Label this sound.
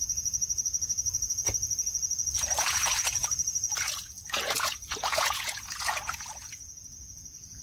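water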